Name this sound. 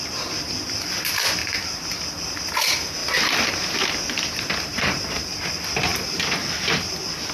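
handling noise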